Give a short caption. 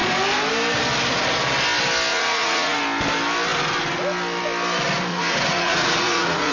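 Car engine held at high revs through a burnout, the revs wavering up and down as the rear tyres spin against the pad, with tyre squeal under it. It is very loud throughout.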